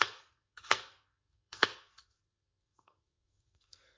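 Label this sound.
knife chopping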